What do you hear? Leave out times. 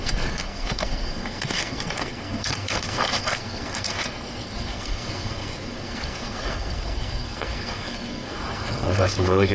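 Steel hand trowel digging and scraping in dry, stony soil, with sharp clicks and scrapes as it strikes stones and glass.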